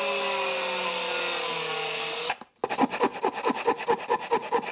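Angle grinder running against a metal bracket clamped in a vise, its pitch sagging slightly under load, stopping about two and a half seconds in. Then a hand file rasps over the metal in quick strokes, several a second.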